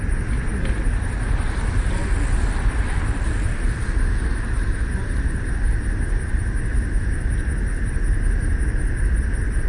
Frogs sound, Traffic Sound, Environmental Noise, Bicycle Sound, Pedestrians walking and running through people
Binaural recordings
Sony PCM D100+ Soundman OKM II SoundMap20140318-5)